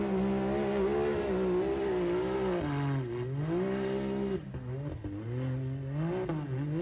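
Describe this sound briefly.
Stock-class UTV race engine revving hard and unevenly under load as it claws up a steep dirt hill climb.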